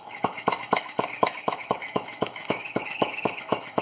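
Hand-held brake bleeder vacuum pump being squeezed over and over, its handle clicking about four times a second from about half a second in, as it draws a vacuum on a mason jar through a FoodSaver jar-sealer attachment.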